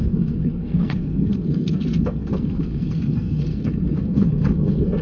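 Steady low rumble of strong wind buffeting the microphone on a small boat at sea, with many short ticks and splashes of water against the boat.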